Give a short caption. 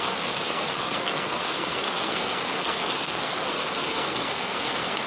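Heavy rain falling steadily: a dense, even hiss of countless drops.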